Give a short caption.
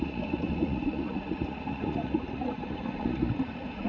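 Underwater ambience heard through a camera's waterproof housing.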